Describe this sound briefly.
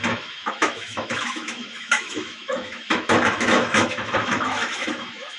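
Water running and splashing.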